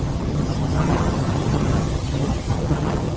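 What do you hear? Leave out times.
Wind buffeting the camera's microphone.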